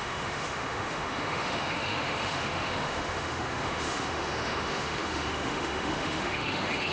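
Outdoor ambience: a steady background rush with small birds chirping in short, quick notes, a flurry about one and a half seconds in and another near the end.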